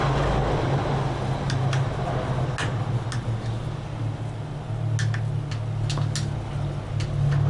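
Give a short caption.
Scattered clicks and light metallic knocks from hand work on a bicycle's handlebar shift lever and shift cable.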